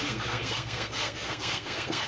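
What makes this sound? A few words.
rasping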